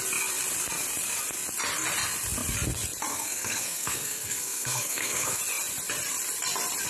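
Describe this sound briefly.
Onion and ginger sizzling in hot oil in a steel pot, with a spoon scraping and clicking against the pot as it is stirred. The sizzle is a steady hiss, broken by frequent short knocks and scrapes.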